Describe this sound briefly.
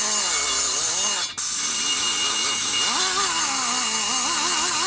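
Die grinder cutting metal inside a port of a Harley-Davidson Twin Cam 110 cylinder head, its pitch wavering up and down as the cutter is worked.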